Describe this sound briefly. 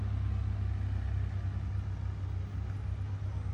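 Engines of slow-moving street traffic running and idling: a steady low rumble.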